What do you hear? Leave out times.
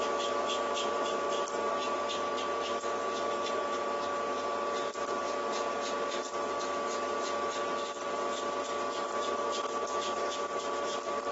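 Yanagiba knife blade paring a continuous paper-thin sheet from a daikon radish (katsuramuki): a faint, irregular crisp ticking as the edge shaves through the radish, over a steady hum.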